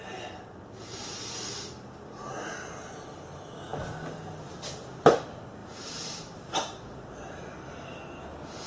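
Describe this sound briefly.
A kung fu practitioner doing Sam Chien "qi" breathing, with long, hissing breaths drawn in and let out between four short, sharp, loud exhales. This is forceful breathing through nose and mouth, set to the movements of the form.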